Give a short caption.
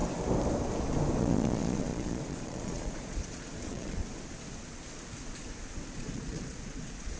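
Steady rain falling.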